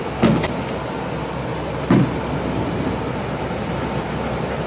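Two sharp knocks, about a second and a half apart, over a steady background hiss.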